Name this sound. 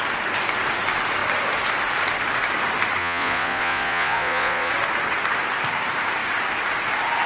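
audience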